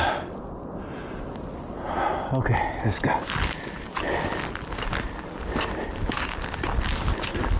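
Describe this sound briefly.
A hiker's footsteps crunching on a rocky, gravelly trail.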